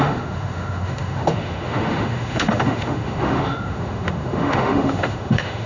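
Handling sounds of a plywood sheet being measured and marked with a tape measure: soft scuffs and rustles, with a few sharp clicks spread through.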